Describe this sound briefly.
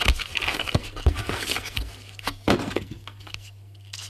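Cardboard box and paper packaging rustling and crinkling as they are handled and pulled open by hand, with scattered sharp clicks and knocks.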